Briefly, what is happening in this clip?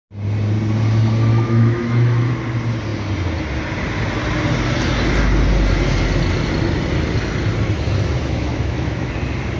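Steady engine noise from jets and vehicles at an airport.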